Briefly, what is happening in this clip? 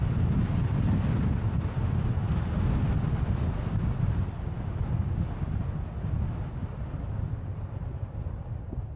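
Wind rushing over the microphone of a helmet-mounted DJI Osmo Action 4 on a moving bicycle: a steady, loud low rumble.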